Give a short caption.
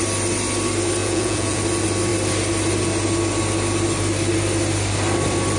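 Large CNC lathe running with a grooved steel roll turning in it: a steady machine hum with a low drone and a faint higher whine that comes and goes.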